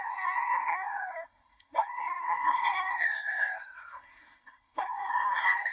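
Dog howling: three long howls, each held at a steady pitch and then sliding down at the end.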